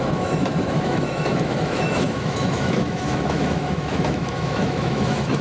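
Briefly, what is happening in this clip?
EMD GP9 diesel locomotive passing close by, its 16-cylinder two-stroke 567 diesel running steadily, with a few sharp clicks from the wheels over the rail joints.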